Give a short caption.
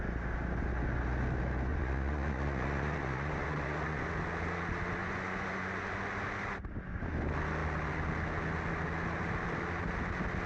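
Renault Mégane RS 250 Cup's turbocharged four-cylinder engine pulling on track.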